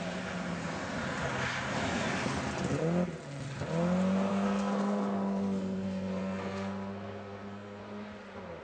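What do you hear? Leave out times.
Two rally cars pass one after the other on a gravel road.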